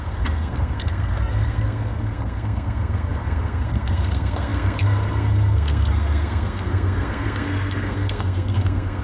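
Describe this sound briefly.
A low, steady rumble with scattered light clicks and scrapes of a screwdriver working the T25 screw that holds a crankshaft position sensor in the gearbox housing.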